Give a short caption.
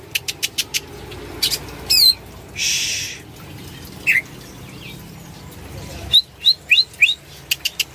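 Caged songbirds singing: repeated trains of rapid, sharp chirps, loud and coming in bursts again and again, over a low background rumble.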